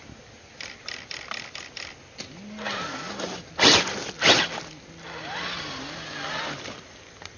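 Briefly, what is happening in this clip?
Electric RC rock crawler driving over gravel: its motor and gears whine, rising and falling in pitch as the throttle is worked. Tyres crunch and tick on loose stones.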